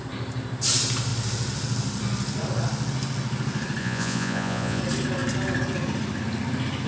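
Water sizzling on a hot tawa around a jowar bhakri, starting suddenly about half a second in and settling into a steady hiss, over a steady low hum.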